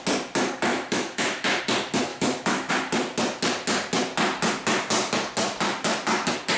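Body hammer striking the flange of a new steel door skin for a 1998 Dodge Dakota against a dolly, folding over the hem seam. The blows are quick and even, about four a second, and stop about six and a half seconds in.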